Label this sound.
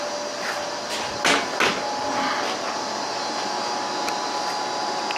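knocks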